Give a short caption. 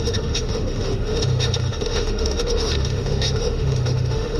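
Polaris RZR RS1 side-by-side's engine running steadily under way on a rough trail, with constant rattling and clatter from the machine and the trail surface.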